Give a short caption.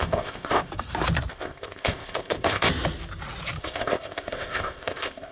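Handling noises of interior trim parts and tools being worked on.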